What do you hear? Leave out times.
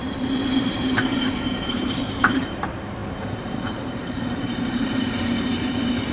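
Fluid extractor sucking old power steering fluid out of the reservoir through its hose.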